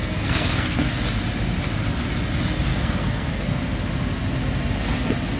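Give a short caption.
Steady low rumbling noise of wind buffeting the microphone.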